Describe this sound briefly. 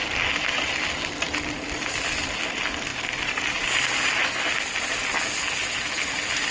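Bicycle rolling over a gravel dirt road: a steady rushing hiss from the tyres and passing air, dotted with many small crunching clicks and rattles.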